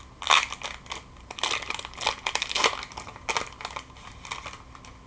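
Foil wrapper of a Pokémon trading card booster pack being torn open and crinkled by hand: an irregular string of faint crackles and rustles.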